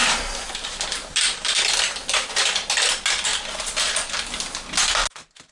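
Rapid, irregular clicking and light clatter of small hard objects, which stops abruptly a little over four and a half seconds in.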